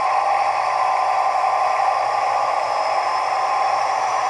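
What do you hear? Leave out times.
Diesel engine sound of a DB class V160, played by a Doehler & Haass sound decoder through the small loudspeaker of a Brawa V320 model locomotive.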